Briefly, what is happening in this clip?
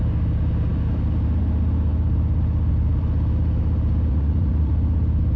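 2021 Harley-Davidson Breakout's Milwaukee-Eight 114 V-twin engine running steadily while the motorcycle is ridden, a deep, even exhaust note with little change in engine speed.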